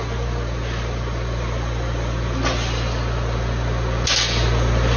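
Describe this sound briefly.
Welding arc crackling and sputtering in irregular spurts as a Robertson screwdriver bit, clamped in a stick welder's electrode holder, is burned as an improvised welding rod.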